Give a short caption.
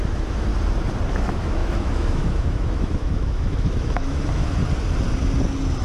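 Steady wind rumble on the microphone of a handlebar-mounted action camera as a bicycle rides through city traffic, with road noise underneath.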